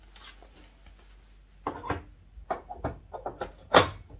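A run of short clicks and knocks as a Rimowa hard-shell suitcase is handled, starting about two seconds in, with the loudest knock near the end.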